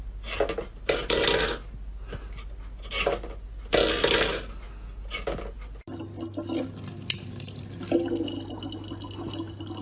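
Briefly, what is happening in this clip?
A stainless steel bowl clattering and scraping on a wooden floor as a cat paws at it repeatedly.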